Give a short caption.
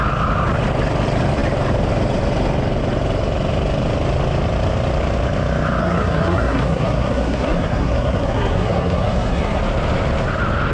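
Go-kart engine running at racing speed, its note wavering up and down, with heavy wind rumble on the driver's body-mounted camera.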